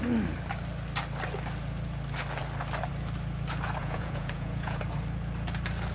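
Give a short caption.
Engine of a self-loading concrete mixer running steadily.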